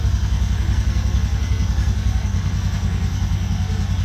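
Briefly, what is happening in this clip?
Kawasaki Teryx4 side-by-side's 783 cc V-twin engine idling, an even low pulsing.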